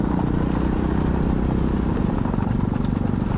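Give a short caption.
Motorcycle engine running as the bike is ridden.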